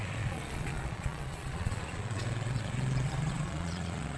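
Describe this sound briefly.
Outdoor ambience.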